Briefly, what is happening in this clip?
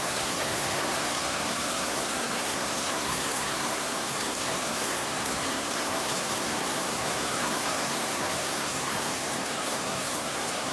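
Hard rain falling steadily: an even hiss with the odd sharp tick of a nearby drop.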